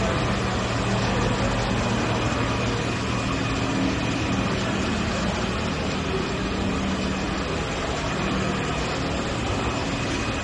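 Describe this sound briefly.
Steady background noise of an indoor exhibition hall, with a low, even hum under it.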